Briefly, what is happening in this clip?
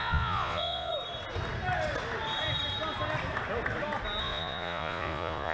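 Indoor volleyball gym sound: players calling out and chatting, with volleyball hits and bounces on the court and short high-pitched squeaks, all echoing in a large hall.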